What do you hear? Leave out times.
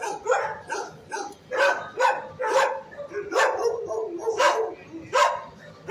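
Dogs barking in a shelter kennel: rapid volleys of loud barks with a few brief lulls.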